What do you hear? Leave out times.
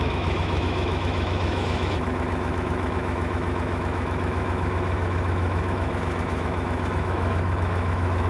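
Farm tractor engine running steadily with a low drone, heard from the driver's seat.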